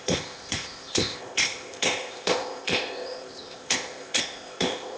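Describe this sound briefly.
An axe striking wood.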